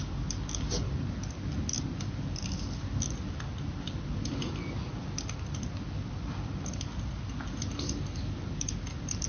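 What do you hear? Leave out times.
Scattered faint plastic clicks and taps as a Transformers Masterpiece MP-39 Sunstreaker figure is handled and its legs are stepped and posed.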